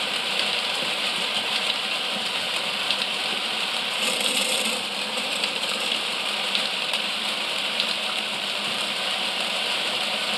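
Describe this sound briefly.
Mould King 11012 motorised plastic-brick roller coaster running: its electric motor drives the plastic chain lift with a steady clatter, dotted with small clicks and rattles of the cars on the track.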